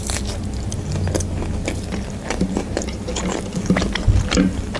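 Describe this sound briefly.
Close-up biting and chewing of crispy breaded fried chicken strips.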